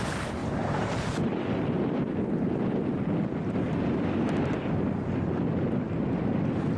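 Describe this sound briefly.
Wind buffeting the microphone over water rushing past the hull of an E scow under sail.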